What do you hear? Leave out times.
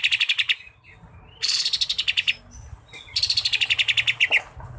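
Caged cucak ijo mini, a small green leafbird, singing.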